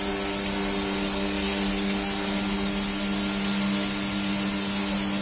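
Pressurized water jet spraying onto corrugated metal roof sheets with a steady hiss, over the steady hum of a motor.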